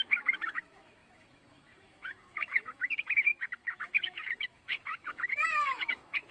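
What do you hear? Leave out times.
Young yellow-vented bulbul singing.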